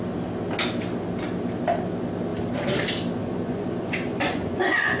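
A few short coughs and splutters from a person whose throat is irritated by cinnamon powder, mixed with sharp clicks. The loudest cough comes about five seconds in.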